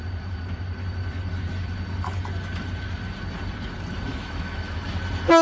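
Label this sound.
locomotive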